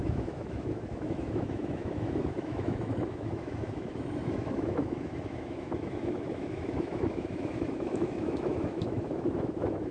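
Motorbike riding along a street: its engine running steadily, with wind buffeting the microphone.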